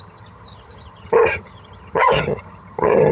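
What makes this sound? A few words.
dog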